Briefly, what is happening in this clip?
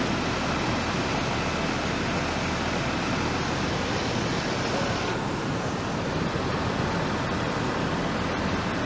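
Floodwater rushing, a loud steady wash of noise with no break.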